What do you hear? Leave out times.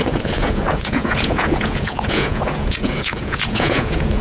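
Close-miked eating sounds: rice and curry being squished and mixed by hand and chewed with the mouth open, giving wet squelches and irregular clicks and smacks throughout.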